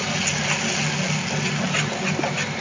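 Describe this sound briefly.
Tomato, onion and cashew paste sizzling in hot oil in an aluminium kadai.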